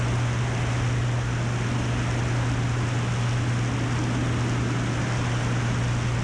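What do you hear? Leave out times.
Piper Turbo Saratoga's turbocharged six-cylinder piston engine and propeller droning steadily in level cruise, a strong low hum under a heavy, even rush of air noise.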